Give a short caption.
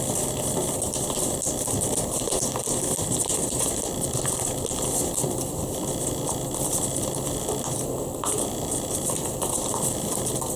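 Creased origami paper crinkling and rustling as fingers unfold a folded model, with many small sharp crackles.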